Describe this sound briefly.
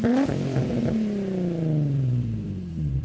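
Infiniti G35's VQ35DE 3.5-litre V6 idling.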